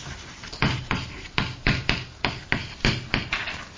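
Chalk writing on a blackboard: a quick run of about a dozen short, sharp taps as the chalk strikes and strokes across the board, starting about a second in.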